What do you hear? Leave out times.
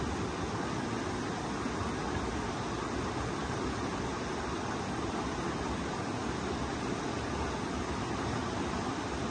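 Rain-swollen forest stream rushing over rocks and a small cascade: a steady, unbroken rush of water.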